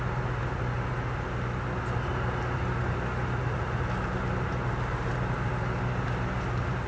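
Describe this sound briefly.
Steady low engine drone with a constant hum, heard from inside a truck's cab.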